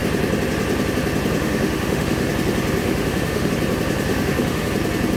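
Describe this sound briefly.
Engine-driven rice milling machine running steadily while milling paddy, at an even, unchanging pace.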